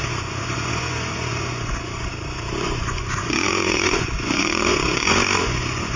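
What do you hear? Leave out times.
Dirt bike engine being ridden hard.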